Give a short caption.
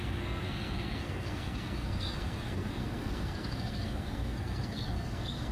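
Outdoor seaside ambience.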